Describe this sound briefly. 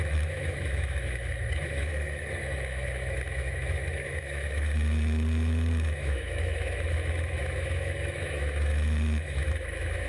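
Norton 750 Commando's air-cooled parallel-twin engine running hard uphill, heard from on the bike, its revs rising and falling several times as the rider rolls on and off the throttle.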